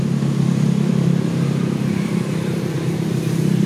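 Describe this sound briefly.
A motor vehicle's engine passing.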